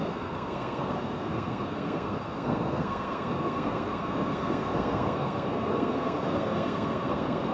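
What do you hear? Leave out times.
Wind rushing over the microphone and road noise of a motorcycle riding at speed.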